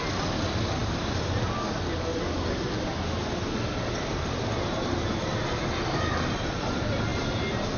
Ibagué, Ibagué, Tolima, Colombia - Ibagué deriva sonora01
Ejercicio de deriva sonora por el centro de Ibagué.
Punto de partida: Hotel Ambalá
Soundwalk excercise throughout Ibagué's dowtown.
Equipment:
Zoom h2n stereo mics Primo 172.
Technique: XY